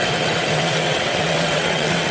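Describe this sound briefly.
Battered food deep-frying in a large wok of hot oil: a steady, loud sizzle, with a low hum coming and going underneath.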